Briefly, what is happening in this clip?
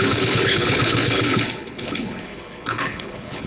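Sahara sewing machine stitching through fabric in two fast, even runs.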